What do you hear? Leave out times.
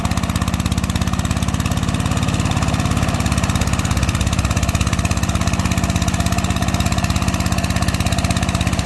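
Hand tractor's single-cylinder diesel engine running steadily as it pulls steel mud wheels through a flooded paddy.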